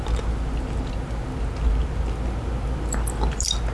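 Mostly near silence with faint wet mouth sounds. Near the end come a couple of soft wet clicks as a Hot Cheeto–crusted fried piece is brought to the mouth and bitten into.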